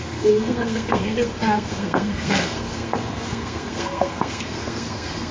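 Wooden rolling pin clacking on a steel plate as chapati dough is rolled out: sharp knocks about once a second, two in quick succession near the end.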